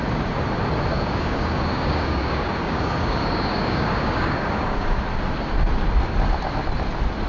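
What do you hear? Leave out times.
Airbus A380 on final approach.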